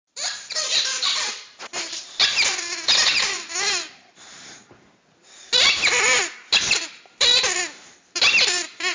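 A dog chewing a rubber squeaky toy, squeezing out a run of wavering squeaks, then after a short pause about three and a half seconds in, another run of squeaks.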